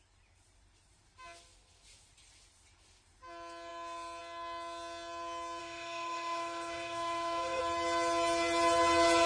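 Horn of an Alco WDM-3A diesel locomotive hauling an express at speed: a short toot about a second in, then from about three seconds in one long unbroken blast, a chord of several tones, growing steadily louder as the train approaches, over a low rumble of the oncoming train.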